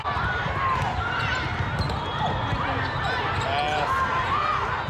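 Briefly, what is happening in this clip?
Volleyballs being struck in a rally, several sharp smacks of ball on hands and arms, over a steady din of many voices talking and calling in a large, echoing sports hall.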